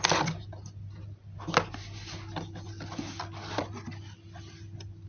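Cardboard packaging being handled and opened: scraping and rustling as the box slides out of its sleeve and the lid flaps open, with a sharp tap about one and a half seconds in. A steady low hum runs underneath.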